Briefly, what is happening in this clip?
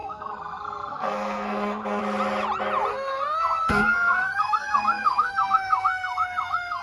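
Several emergency-vehicle sirens, from an ambulance and fire engines, sounding at once. Slow wails rise and fall over fast yelps.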